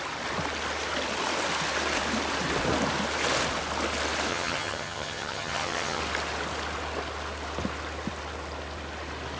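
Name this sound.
waves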